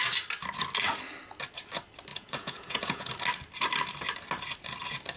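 Small hand screwdriver undoing a screw in a metal enclosure: irregular metallic clicks and scrapes of the bit in the screw head.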